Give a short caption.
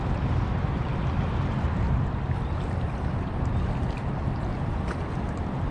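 Wind blowing across the microphone: a steady, deep rush with no breaks. Small waves lap at the rocky shoreline underneath.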